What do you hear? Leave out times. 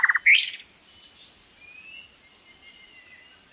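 White-rumped shamas singing and calling at close range.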